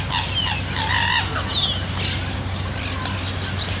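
Birds calling in a peafowl enclosure: small birds chirp again and again in short falling notes, and a brief honk-like call sounds about a second in.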